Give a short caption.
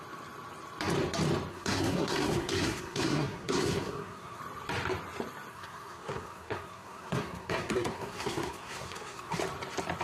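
Wooden spatula stirring rice into chicken broth in an aluminium pot, knocking and scraping against the pot in several short bursts over a steady background hum.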